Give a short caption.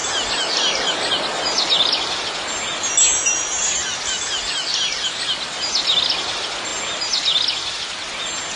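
Wind chimes tinkling continuously.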